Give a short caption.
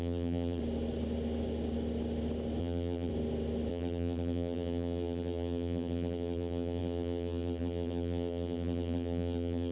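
Cessna 172SP's four-cylinder Lycoming IO-360 engine and propeller droning steadily in flight, loud and even with no change in pitch.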